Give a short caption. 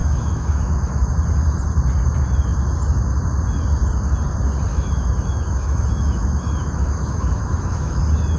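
Summer insects calling: a steady high-pitched trill throughout.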